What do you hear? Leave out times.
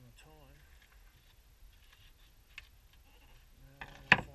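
Hand tool scraping and prying at rotten timber and fibreglass in a boat's bow stringer.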